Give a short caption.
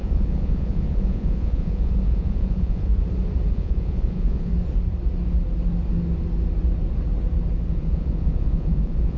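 Steady low drone of a jet airliner's engines heard from inside the passenger cabin.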